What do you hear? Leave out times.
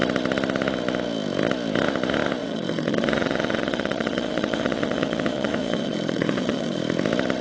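McCulloch MC92 single-cylinder two-stroke go-kart engine running, its throttle blipped so the pitch rises and falls again and again.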